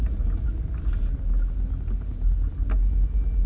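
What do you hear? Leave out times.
A 4x4's engine and drivetrain running at a slow trail crawl, a steady low rumble.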